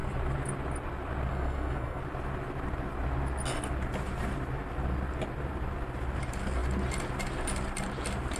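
Industrial sewing machine running with a steady low motor hum while stitching fabric strap pieces one after another in a chain. Light clicks and rustles of the straps being handled come around the middle and again near the end.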